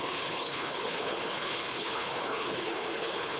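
Hair dryer running steadily: an even, unbroken rushing hiss.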